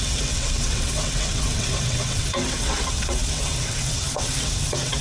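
Wooden spoon stirring a flour-and-butter roux with tomato paste and sweated vegetables in a stainless steel pot over medium-low heat, with a low sizzle and a few sharp taps of the spoon against the pot.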